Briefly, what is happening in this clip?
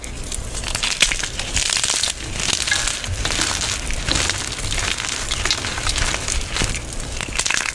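Gym chalk crushed and crumbled in the hands, a dense, continuous crunching crackle.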